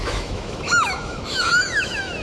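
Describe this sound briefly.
Dolphins whistling underwater.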